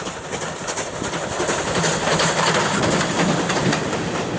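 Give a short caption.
Steam-hauled passenger train passing close by.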